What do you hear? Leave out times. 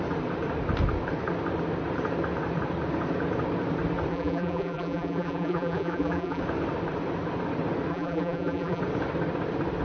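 Steady low rumbling hum of a machine-like background noise.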